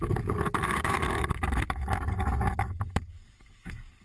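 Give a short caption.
Ice skates and a hockey stick on natural ice, recorded by a camera on the stick: scattered sharp knocks and scrapes, a few single knocks through a quieter middle stretch.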